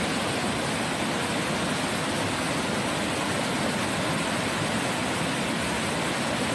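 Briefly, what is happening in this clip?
Rushing water of a small river tumbling over boulders, a steady even rush.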